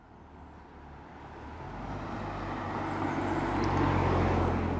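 A motor vehicle driving past on the road: tyre and engine noise with a low hum, growing louder over about four seconds, peaking about four seconds in, then fading.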